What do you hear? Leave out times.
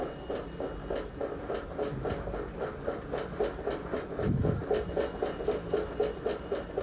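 Stationary exercise bike being pedalled, its flywheel whirring in a steady rhythmic pulse with a couple of heavier knocks.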